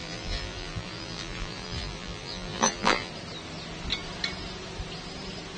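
Two sharp knocks close together about three seconds in, then a couple of lighter clicks, over faint bird chirps.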